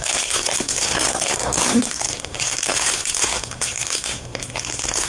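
Clear plastic bag of toy figures crinkling as it is handled and moved about, in irregular rustles that die down for a moment about four seconds in.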